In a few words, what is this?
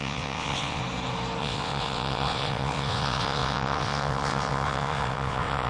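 engine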